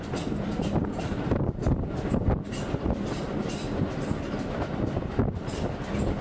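Train running along the track, heard from an open carriage window: a steady rumble and rattle of wheels on rails with frequent irregular clatter and knocks.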